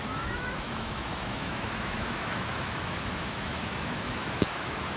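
Steady rush of water sheeting down a broad sloping rock face. A single sharp click comes near the end.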